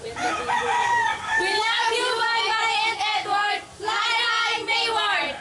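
Several young women singing together loudly in high, wavering voices without clear words, in three long phrases, the middle one the longest.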